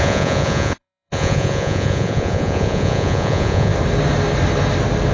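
Car driving, heard from inside the cabin: steady engine and road rumble. The sound drops out completely for a moment about a second in.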